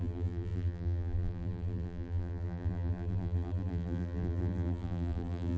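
Covered hopper cars of a manifest freight train rolling past close by: a steady rumble of steel wheels on rail.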